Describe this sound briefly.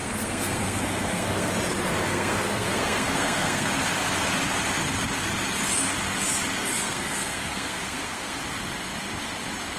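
ETR 252 'Arlecchino' electric train running past as it departs.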